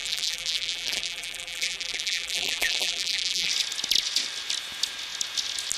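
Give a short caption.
VLF radio receiver audio of natural radio emissions: a busy, irregular crackle of sferics, the clicks from distant lightning strikes, over a steady hiss. Many clicks end in a short falling ping (tweeks).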